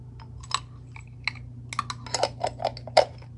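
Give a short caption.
Small glass jar being handled with plastic doll parts inside and its screw-on lid closed.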